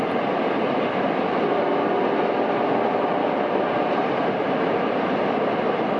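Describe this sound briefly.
Freight cars rolling steadily across a steel truss bridge, a continuous loud rumble and rattle of wheels on rail.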